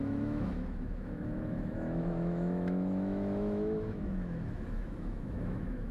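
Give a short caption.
Porsche 718 Cayman GTS engine heard from inside the cabin under hard driving.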